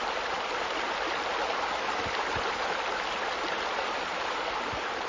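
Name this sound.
waterfall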